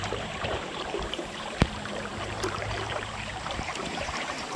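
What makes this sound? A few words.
river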